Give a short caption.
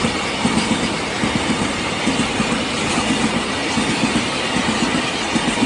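Double-stack container freight train passing at close range: a steady rumble of wagons and wheels on the rails, with many short clattering peaks.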